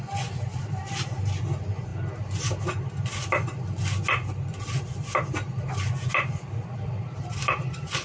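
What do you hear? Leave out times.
Chinese cleaver slicing garlic cloves on a round wooden chopping block.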